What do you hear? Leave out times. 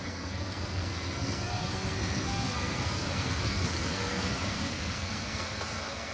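Articulated tram passing close by on the Ekeberg line.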